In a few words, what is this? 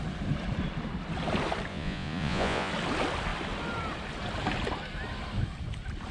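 waves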